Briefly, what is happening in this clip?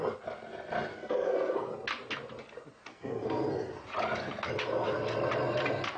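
Large dog growling and scuffling in uneven rough bursts, with a few sharp knocks.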